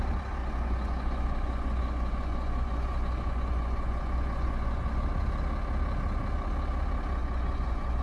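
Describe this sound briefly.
Heavy diesel engines of SD300N wheel loaders running and working with a steady low rumble.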